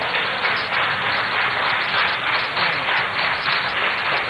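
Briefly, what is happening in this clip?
Audience applauding.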